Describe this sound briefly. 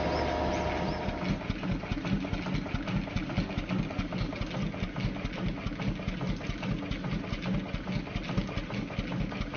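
Small Morris vertical steam engine running on compressed air, with a fast, even beat of exhaust puffs and knocks from its crank and valve gear.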